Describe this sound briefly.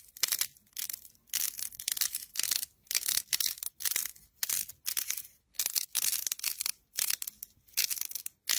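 Hands squeezing and pressing slime, making quick trains of crackling clicks and pops.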